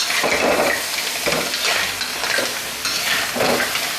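A metal spatula scraping and tossing steamed blue crab pieces in their shells, with onion and spring onion, around a wok. The hot oil sizzles underneath, with a scrape and clatter of shells at each stroke, several strokes in a row.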